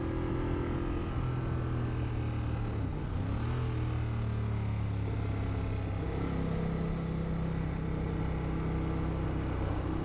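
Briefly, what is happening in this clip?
Ducati Monster 821's L-twin engine pulling along a winding road, its note rising under acceleration and dropping at each gear change.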